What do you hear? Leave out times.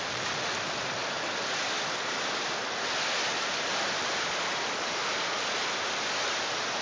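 Torrential rain and strong wind of a severe thunderstorm, a loud, steady rush of noise, with gusts buffeting the phone's microphone.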